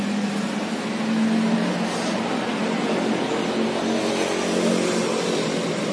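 Motor vehicle engine running, a steady hum with a hiss over it that swells slightly twice.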